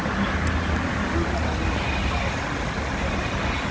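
Steady city street traffic noise: a continuous low rumble of car and bus engines and tyres.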